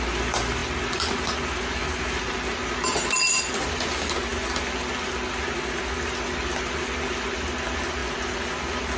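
A few light clinks of a spoon and seasoning containers, the loudest cluster about three seconds in, over a steady low hum.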